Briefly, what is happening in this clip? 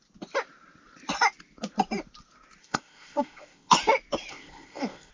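A person coughing repeatedly, about a dozen short, irregular coughs, some with a bit of voice in them.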